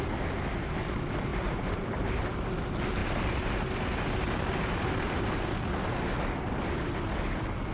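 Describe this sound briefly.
Steady wind rush on the microphone and tyre noise on asphalt from riding downhill at about 40 km/h, with a low hum underneath.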